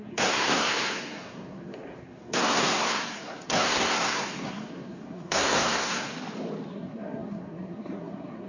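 Handgun shots fired during a practical shooting stage: four loud, sharp reports spaced one to two seconds apart, each ringing out for about a second before the next.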